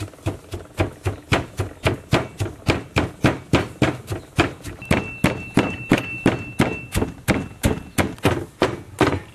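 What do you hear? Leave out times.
Pestle pounding red chili and garlic in an earthenware mortar: a single knock.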